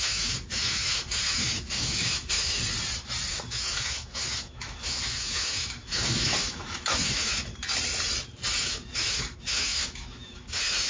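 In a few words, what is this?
spray paint can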